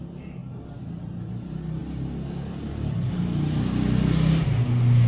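A motor vehicle passing by, its engine rumble building over several seconds, loudest near the end, then falling away. A scatter of short, very high squeaks sounds over it in the second half.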